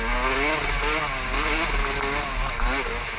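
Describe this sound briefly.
KTM SX 65's small two-stroke engine, revving up and falling back repeatedly as the bike is ridden around a motocross track, heard from a helmet camera.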